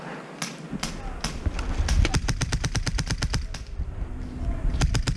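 Krytac airsoft rifle firing: a few single shots, then two fully automatic bursts of about a dozen shots a second, each lasting roughly a second, with a short pause between them.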